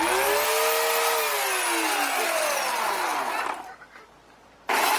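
Corded Craftsman electric chainsaw with an 18-inch bar, run in two bursts. Its motor whine rises sharply as it starts, then sinks slowly over about four seconds. A second run starts about a second later and falls away the same way.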